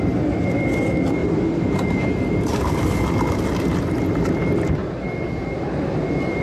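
Zamzam water tap running into a cup for about two seconds, starting about two and a half seconds in and stopping with a sharp click, over a steady low rumble and a thin high tone.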